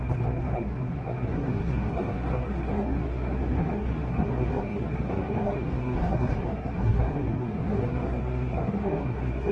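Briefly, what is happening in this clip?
Seoul subway Line 2 train running, heard from inside the car: a steady rumble of wheels on track.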